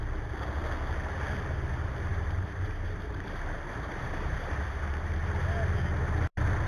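Sportfishing boat's engines running with a steady low rumble, under the rush of water along the hull and wind. The sound drops out completely for an instant about two-thirds of the way through.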